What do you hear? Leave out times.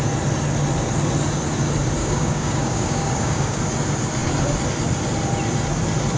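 Steady low mechanical hum and rumble of a giant pendulum amusement ride's machinery as the gondola sways gently near rest, unchanging throughout.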